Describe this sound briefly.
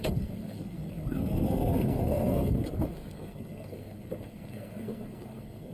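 Small sailboat under way: a steady rush of wind and water along the hull.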